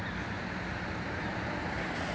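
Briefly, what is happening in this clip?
Road traffic on a city street: vehicles passing, their engine and tyre noise swelling and fading several times over a steady background hum.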